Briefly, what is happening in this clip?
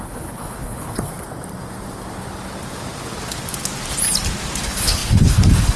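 Young monkey scrambling among dry palm fronds at the water's edge: a few short, high, falling squeaks or chirps.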